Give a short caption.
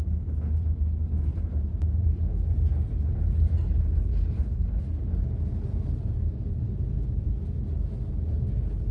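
Unification Express passenger train running: a steady low rumble, with faint clicks and rattles over it.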